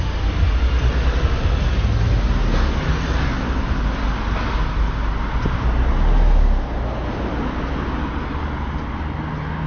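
Street traffic noise with a low rumble from nearby motor vehicles; the rumble drops away about seven seconds in, leaving a steadier, quieter traffic hum.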